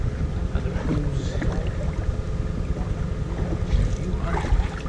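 Wind rumbling on the microphone of a camera lying still outdoors, with a few faint knocks and rustles.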